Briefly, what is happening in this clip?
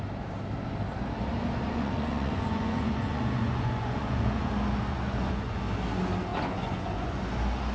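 Diesel engine of a 2004 Peterbilt 320 front-loader garbage truck running as it approaches, growing steadily louder.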